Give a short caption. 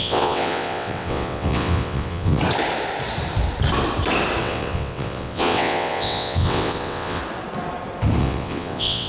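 A squash rally: the ball cracks off rackets and slaps against the walls and floor.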